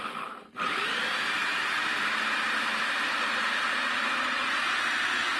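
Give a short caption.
Corded electric drill driving a 3-inch hole saw through the wall of a plastic tote: the motor runs with the teeth grinding into the plastic.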